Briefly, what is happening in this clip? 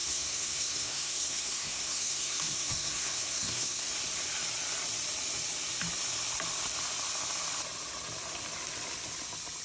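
Food frying in hot oil in a cooking pot, with clinks and stirring and short bursts of sizzle.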